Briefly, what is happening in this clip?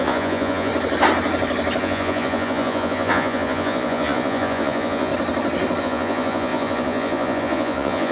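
Air compressor running steadily with a fast, even pulse, while a gravity-feed spray gun hisses as it sprays paint onto the car's bumper.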